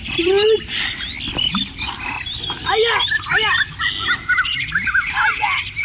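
Birds chirping and calling over and over, several at once, in short rising and falling notes, with bursts of fast trilling.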